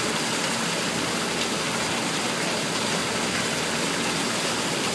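Water spilling steadily over a rock edge into a pool, an even rushing hiss that does not change.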